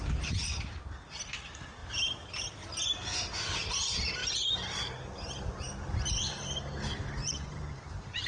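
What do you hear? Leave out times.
A mixed flock of rainbow lorikeets and noisy miners calling, many short shrill squawks and chirps in an irregular stream.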